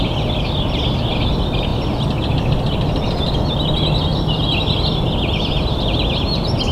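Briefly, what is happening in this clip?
A chorus of many small birds chirping and twittering continuously, over a steady low rumble.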